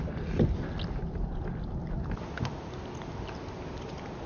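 A few small knocks and clicks from a landed fish and its fishing line being handled at the side of a kayak, over a low, steady rumble.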